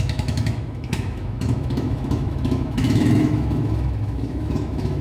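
Royal Enfield Bullet 350 Standard's single-cylinder engine running through a long-bottle 'Bada Punjab' aftermarket silencer as the bike rides off, with a loud, pulsing exhaust note. It gets louder about three seconds in as the throttle is opened.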